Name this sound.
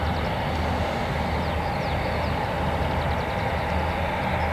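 airliner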